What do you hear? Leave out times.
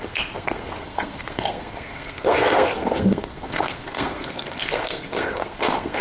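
Close-miked eating sounds: chewing and crunching on chicken pieces and bones eaten by hand.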